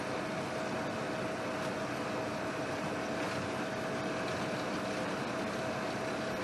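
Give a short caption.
Farm tractor engine running steadily under load, driving a hydraulic side-mounted flail mower cutting roadside grass, with a constant whine over the engine.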